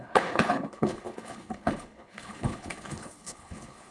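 Cardboard box flaps being pulled open and pushed back: a quick run of sharp knocks and scrapes in the first second, then scattered thuds and rustling of cardboard.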